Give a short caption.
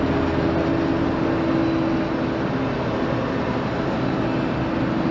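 Claas Jaguar 860 forage harvester chopping maize alongside tractors hauling silage trailers: a loud, steady mechanical drone from the engines and chopper with several steady hum tones.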